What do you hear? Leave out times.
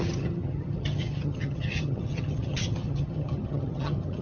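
Photocards and album packaging being handled and sorted by hand: irregular light rustles and clicks of card and plastic, over a steady low hum.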